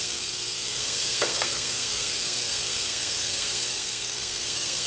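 Steady hiss with a faint low hum: machine-shop room tone, no machine running, with one faint tick about one and a half seconds in.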